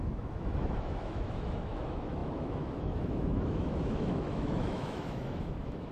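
Wind buffeting the microphone over sea waves washing against shore rocks: a steady rushing with low rumble, a little louder around the middle.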